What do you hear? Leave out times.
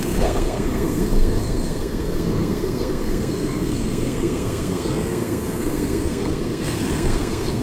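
Small backpacking canister gas stove burning at full flame under a pot of water being heated: a steady low rushing hiss.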